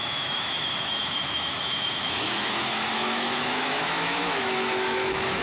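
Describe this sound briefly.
Jet engine of a jet-powered show truck running at high power, a loud rushing roar with a high, steady whine over it.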